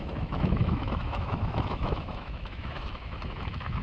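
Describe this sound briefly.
Mountain bike descending a rocky trail.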